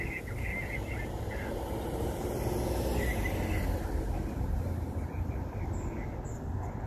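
A pickup truck driving past on the street, its tyre and engine noise swelling to its loudest about two to three seconds in, then fading.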